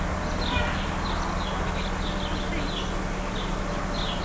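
Small birds chirping: short, high, falling chirps repeated several times a second, over a steady low hum.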